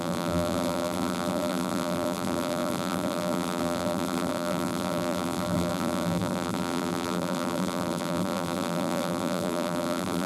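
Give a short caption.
Siemens Siwamat IQ 716 front-loading washing machine running: a steady motor hum with a higher whine above it that wavers slightly in pitch.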